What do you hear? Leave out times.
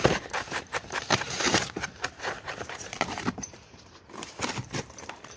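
A dog tearing and chewing corrugated cardboard.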